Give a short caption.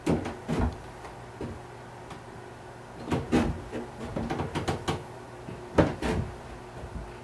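Electric wax iron pushed along a ski base in a vise during hot waxing.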